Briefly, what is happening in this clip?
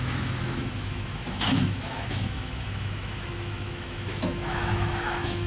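Automated single-needle lockstitch CNC pattern sewing machine running with a steady hum as its drive moves the PVC template under the needle.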